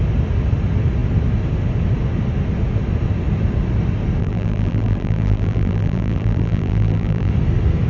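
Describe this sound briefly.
Steady low rumble and hiss inside an Airbus A320 cockpit as the airliner taxis on the apron.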